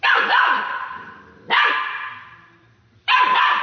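An 8-week-old golden retriever puppy barking: two quick barks, a single bark about one and a half seconds in, then two more near the end, each one ringing off on the hard floor.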